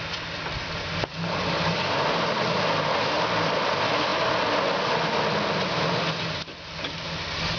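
Off-road rock crawler's engine running. About a second in it comes up louder under throttle as the truck works over a rock ledge, holds for about five seconds, then drops back.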